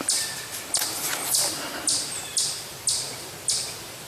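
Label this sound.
rifle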